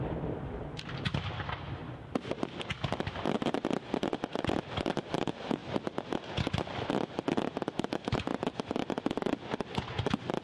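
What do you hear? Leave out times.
Daytime aerial fireworks: shells bursting overhead.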